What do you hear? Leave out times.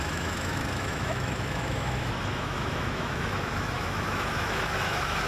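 Tractor engines running as light-decorated tractors drive slowly past, a steady low engine sound under continuous noise.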